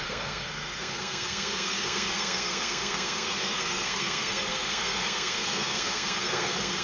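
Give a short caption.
Steady hiss of steam from a live steam locomotive, the 1917 Baldwin 2-8-2 Mikado, as it moves slowly past.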